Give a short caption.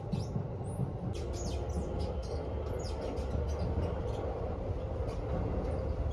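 Electric commuter train running, heard from inside the carriage: a steady low rumble of wheels on rails with scattered short high clicks and squeaks.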